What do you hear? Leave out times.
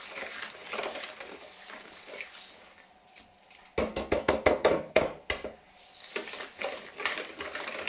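Wire whisk beating eggs, sugar and butter in a plastic mixing bowl: irregular scraping and clicking of the wires against the bowl.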